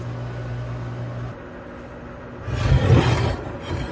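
A low steady hum that stops about one and a half seconds in. Then, near three seconds in, a loud rumbling scrape lasting under a second as a glass baking dish is slid across the counter.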